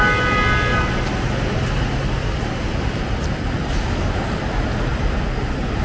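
Steady city traffic rumble on a street under an elevated railway, with a brief high-pitched tone lasting about a second near the start.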